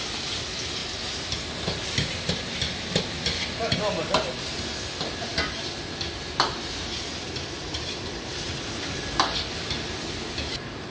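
Meat and vegetables sizzling in oil in a wok while a metal ladle stirs and scrapes them, knocking against the wok every second or two over a steady frying hiss.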